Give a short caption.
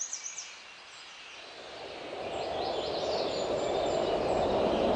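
Woodland birds chirping.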